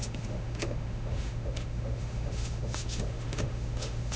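Football trading cards being slid one at a time off a stack held in the hands, making a few faint, irregular papery clicks over a steady low hum.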